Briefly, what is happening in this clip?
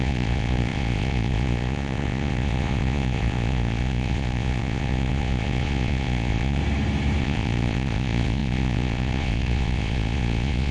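Piper PA-28-181 Cherokee Archer II's four-cylinder Lycoming O-360 engine and propeller running steadily, heard from inside the cabin as a loud, even drone.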